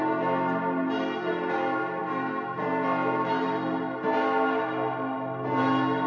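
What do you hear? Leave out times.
The 1904 Rüetschi church bells of the Rorschach Reformed town church, a four-bell ring tuned F–A–c–f (an F major chord), swinging in full peal with overlapping strokes and long ringing hum.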